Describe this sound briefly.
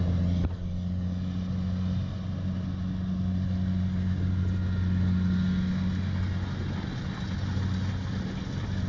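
Tracked rice combine harvester running steadily as it cuts and threshes, its diesel engine a deep steady drone under the clatter of the machinery.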